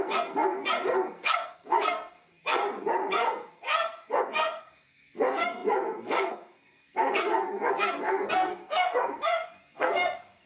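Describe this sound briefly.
A Doberman barking over and over at a small toy remote-control helicopter hovering overhead. The barks come fast, in runs of several, with short breaks between the runs.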